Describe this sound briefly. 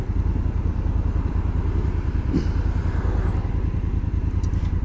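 Honda Africa Twin's parallel-twin engine running under way.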